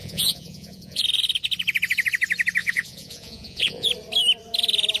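Cucak ijo (green leafbird) singing: two fast trills of rapid repeated notes, each sliding down in pitch, the first beginning about a second in, with a few separate slurred notes between them.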